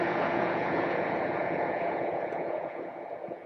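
Steady room noise: a soft hiss with a faint low hum, fading down toward the end.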